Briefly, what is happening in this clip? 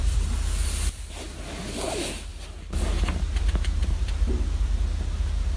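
Paper pages of a hardcover book being turned by hand.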